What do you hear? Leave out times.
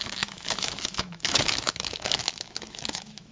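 Clear plastic packaging around felting wool crinkling as it is handled by hand, in stretches of crackling broken by a couple of short pauses.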